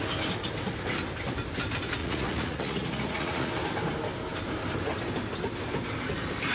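Freight train tank cars rolling past close by: a steady rumble with the wheels clacking over rail joints.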